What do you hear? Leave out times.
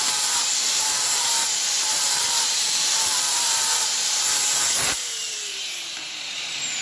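Electric angle grinder grinding down welds on curved steel box section, a harsh grinding noise with a wavering whine.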